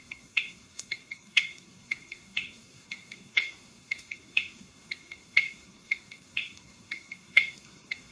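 Clock ticking: a sharp tick about once a second, with fainter clicks in between.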